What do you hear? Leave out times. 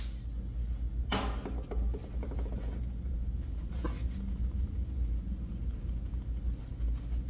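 A steady low hum with a few soft clicks, taps and rubs from makeup products and brushes being handled and applied.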